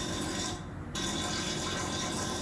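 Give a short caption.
Steady, loud machinery noise.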